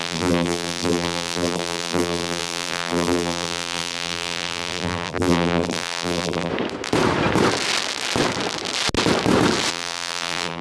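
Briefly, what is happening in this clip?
Fireworks going off.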